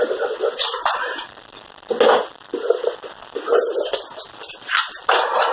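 Paper and card handled on a craft mat: faint rustling with several soft taps and clicks, the sharpest about two seconds in.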